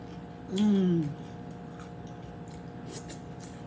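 A short hummed "mmm" of a person savouring food while eating, about a second in. A few faint mouth clicks of chewing follow near three seconds in, over a faint steady hum.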